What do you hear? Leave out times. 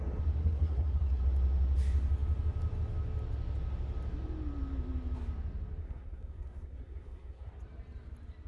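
Stationary Amtrak passenger train idling at the platform.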